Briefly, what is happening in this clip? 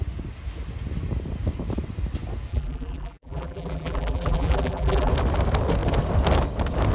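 Passenger train coach running on the rails, heard from an open window: a steady rumble of the wheels with clicks over the rail joints, and wind on the microphone.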